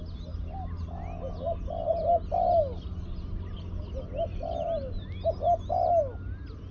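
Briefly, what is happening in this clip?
Spotted dove cooing over and over in short phrases of a few deep coos each, with brief pauses between phrases. Small birds chirp faintly in the background.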